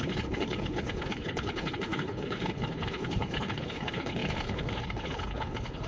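Machinery running with a fast, even clatter over a steady low rumble.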